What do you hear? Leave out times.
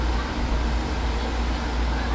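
Steady machine hum with an even hiss on top, as from a running fan or blower motor, holding at one level throughout.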